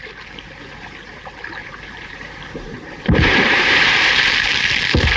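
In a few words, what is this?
water explosion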